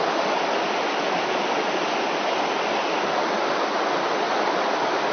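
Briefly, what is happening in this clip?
Shallow river flowing over rocks: a steady, unbroken rush of water.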